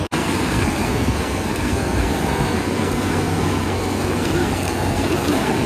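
Steady rush of the Ganges flowing and lapping at a sandy shallow bank, with some wind on the microphone, after a brief cut-out about a third of a second in.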